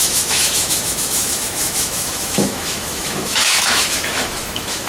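A pen scratching on a sheet of paper as a word is written out in a run of short strokes, with one louder scrape about three and a half seconds in.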